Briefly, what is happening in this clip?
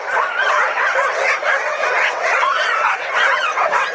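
A large pack of excited sled dogs in harness barking and yipping all at once, a continuous, dense chorus of overlapping high calls with no let-up.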